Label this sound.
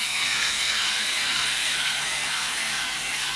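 power drill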